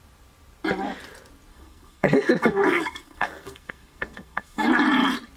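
A person gurgling in the throat at a Slurpee cup pressed to his mouth while forcing down the slushy drink, in three loud bursts about a half, two, and four and a half seconds in.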